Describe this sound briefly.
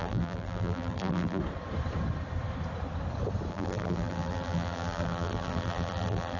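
Case 904B excavator's diesel engine running steadily under working load, with a steady whine, as the machine digs and swings. Scattered sharp clanks and knocks from the bucket working in rubble and dumping into a steel truck bed.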